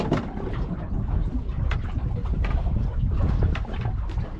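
Wind buffeting the microphone on a small boat on the water: a steady low rumble with a few sharp knocks.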